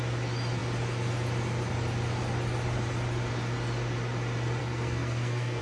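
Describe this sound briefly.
Reef aquarium pump running: a steady low mechanical hum with a hiss behind it.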